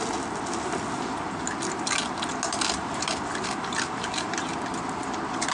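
Raccoon crunching dry food pieces: a run of sharp, crisp crunches and clicks in the middle and a few more near the end, over a steady hiss.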